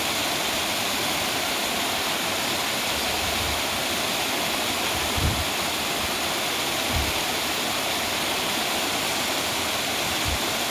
Sound effects > Natural elements and explosions
From a big stream in Hvalvik, Faroe Islands. Almost a water fall. Recorded with Samsung phone.
creek, running, stream, water